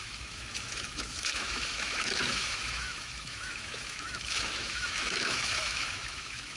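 A rowing eight paddling at light pressure: the sweep oars' blades splashing in and out of the water and the oars knocking in their oarlocks, a cluster of splashes and knocks about every three seconds with each stroke, over the steady rush of water along the hull.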